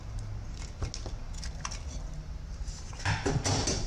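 Small tools and parts being handled on a repair bench: a couple of light clicks, then a short clatter of taps and clicks about three seconds in.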